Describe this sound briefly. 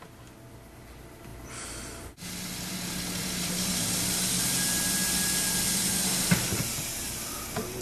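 A jeweler's power handpiece buzzing in two runs.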